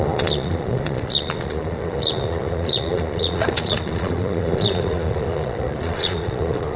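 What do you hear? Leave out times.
Pigeons and doves flapping their wings and moving among scattered peanuts, with occasional sharp taps.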